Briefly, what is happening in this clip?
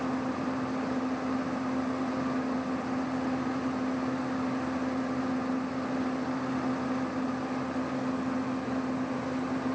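Electric locomotive standing with its cooling blowers running: a steady, unchanging mechanical hum with a low droning tone.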